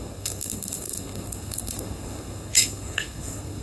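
Fingernails tapping and clicking on small plastic light-up toys. A quick flurry of soft taps fills the first two seconds, then one sharper click comes a little before the three-second mark, followed by a fainter one.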